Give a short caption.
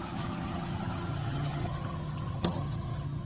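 Farmall Cub tractor's small four-cylinder flathead engine running steadily.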